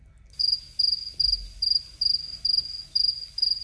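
A cricket chirping: a high, even chirp repeated about twice a second, starting about half a second in.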